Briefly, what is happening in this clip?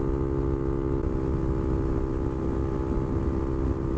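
Honda Navi's small single-cylinder four-stroke engine running loud through a Yoshimura RS2 exhaust with its silencer (baffle) removed, under throttle at a steady engine speed. The note holds even.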